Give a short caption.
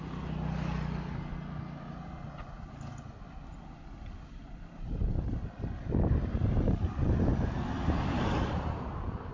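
Road traffic passing close by: motorcycles and a van go past one after another. Each one swells and fades, about five passes in all.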